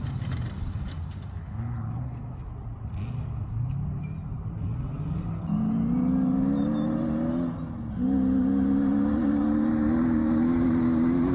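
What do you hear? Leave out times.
Comp safari off-road race vehicles' engines revving hard as they drive past. The pitch climbs up through the revs and falls away several times.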